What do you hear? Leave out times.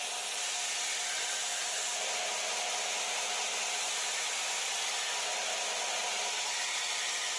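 Warrior W0506 combination belt-and-disc sander running steadily, its sanding belt rasping on a length of wood held against it over the motor's steady hum.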